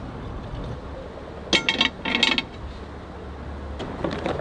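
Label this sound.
spoon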